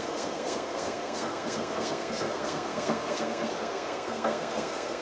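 Small metallic clicks and rubbing as a pointed centre is fitted into a drill-press chuck by hand, over a steady low workshop hum.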